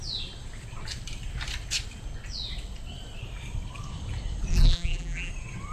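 A bird calling: a short, high, downward-sliding note repeated about every two seconds, with softer lower gliding notes between. A few faint clicks and one loud thump about four and a half seconds in.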